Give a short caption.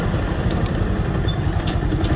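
Steady driving noise of a car moving slowly along a street: a continuous low rumble of engine and road.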